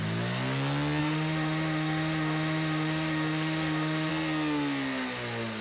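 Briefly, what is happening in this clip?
Fuel-injected 50cc Honda Cub's single-cylinder four-stroke engine idling.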